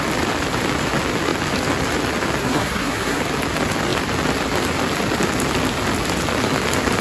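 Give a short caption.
Heavy rain falling steadily, a dense even hiss of drops on surfaces.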